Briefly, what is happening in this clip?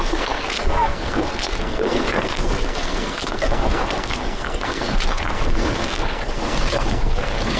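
Kayak paddling.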